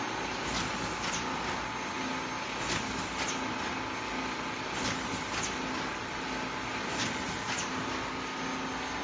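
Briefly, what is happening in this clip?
LITAI TTF-520AF cup-lid thermoforming machine running through its cycle.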